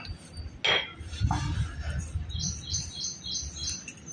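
A single sharp clink of steel kitchenware about a second in, with a softer knock shortly after, then a small bird chirping in the background, about five quick high chirps in a row.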